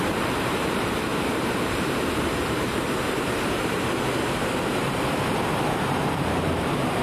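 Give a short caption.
Water rushing over the falls at Dundee Dam on the Passaic River: a loud, steady, even rush with no break.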